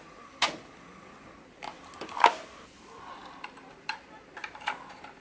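Scattered, irregular sharp clicks and taps from hands handling a Keychron K4 mechanical keyboard, about nine in all, the loudest about a second and about two and a half seconds in.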